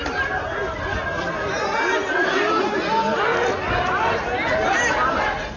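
A crowd's voices talking over one another, an unbroken babble of overlapping speech with no single clear speaker.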